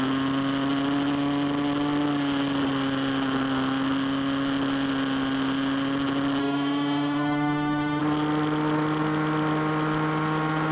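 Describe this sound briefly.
Close-up sound of a CAG pocket bike's small two-stroke engine. It idles.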